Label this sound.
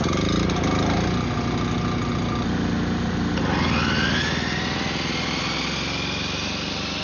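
engine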